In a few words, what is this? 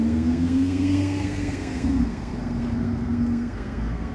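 engine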